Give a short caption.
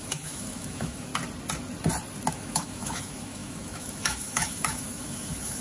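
Metal spoon stirring and scraping a thick spinach and onion curry in a black metal wok-style pan over a gas flame.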